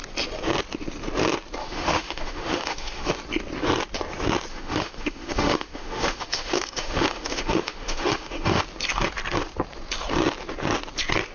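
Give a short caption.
Reshaped (compressed shaved) ice being bitten and chewed: a dense, continuous run of crisp crunches, picked up close by a clip-on microphone.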